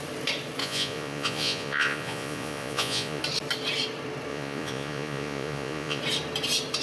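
Metal spatula scraping and clinking against a wok while stir-frying onion and scrambled egg, in irregular strokes, over a steady low hum. Near the end the spatula pushes the food into a bowl with a quick run of scrapes.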